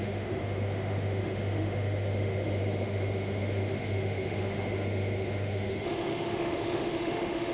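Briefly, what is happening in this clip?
Steady low mechanical hum.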